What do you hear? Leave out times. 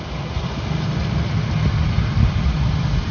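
Farm tractor engine running steadily while pulling a rotary mower through grass.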